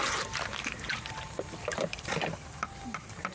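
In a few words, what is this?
knife chopping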